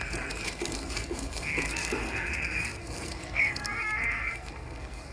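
A stray cat meowing, three high calls, the middle one the longest.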